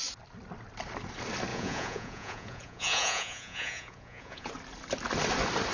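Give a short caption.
Divers splashing into the sea off the stern of a dive boat.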